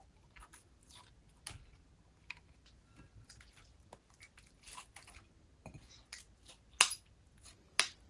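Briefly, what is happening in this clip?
Slime being mixed and squished by hand: scattered sticky clicks and wet squelching pops at irregular intervals.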